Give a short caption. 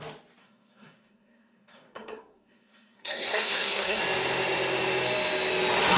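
Cordless drill boring into the steel wall of a barrel in two runs.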